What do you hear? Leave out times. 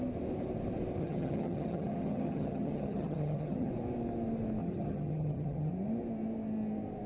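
Honda Civic Type R's 2.0-litre i-VTEC four-cylinder engine running hard at high revs on track, heard from inside the cabin with wind and road noise.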